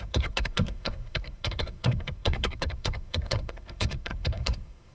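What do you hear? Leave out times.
Typing on a computer keyboard.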